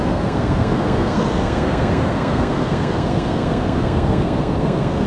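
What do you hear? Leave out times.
Steady rushing of surf breaking on a beach, mixed with wind buffeting the microphone.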